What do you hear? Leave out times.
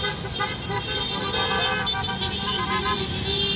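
Several vehicle horns honking over the steady rumble of engines in slow traffic.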